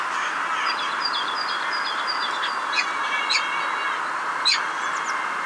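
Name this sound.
peregrine falcon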